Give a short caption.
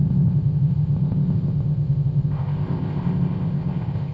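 BMW M3 hill-climb car's engine running loudly.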